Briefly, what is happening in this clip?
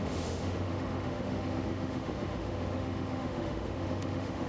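Heavy trial truck's diesel engine running under load in deep mud and water, a steady drone.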